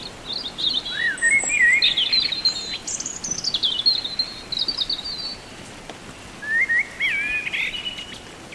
Dartington, Devon, UK - soundcamp2015dartington blackbird and robin at hall in dark